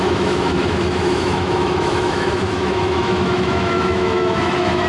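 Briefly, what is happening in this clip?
Lynx Blue Line Siemens S70 light rail car running at speed, heard from inside the passenger cabin. A steady rolling rumble with an even drive hum holds throughout.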